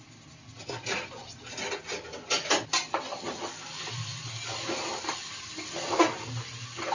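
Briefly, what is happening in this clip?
Metal spoon stirring vegetables in an aluminium pressure cooker, scraping and clinking against the pot at an irregular pace, over a faint sizzle of the vegetables frying in oil.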